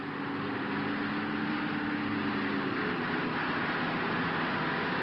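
Lorry engine running as the truck drives along a rough dirt track: a low engine hum over steady noise, the hum fading about three seconds in.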